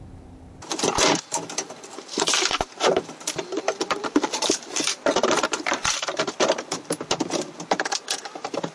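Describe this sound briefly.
Rapid, dense clattering and knocking of wooden planks and debris as an old timber floor is torn out.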